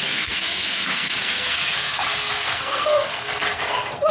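Foaming ketchup hissing as it sprays out of a squeeze bottle under gas pressure built up by baking soda, fading away over about three seconds. A woman cries out near the end.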